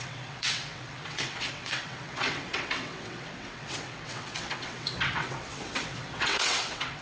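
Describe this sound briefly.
Plastic carrier sheet of polyflex heat-transfer vinyl being peeled slowly off a jersey and handled, giving irregular crackles and crinkles.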